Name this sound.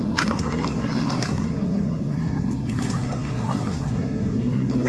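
paddle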